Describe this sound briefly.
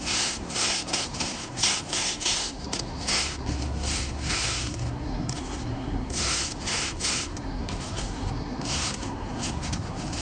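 Toothbrush bristles scrubbed across a wire mesh grid, a scratchy rubbing in runs of quick strokes with short pauses between them. The paint-loaded brush flicks black paint spatter through the grid.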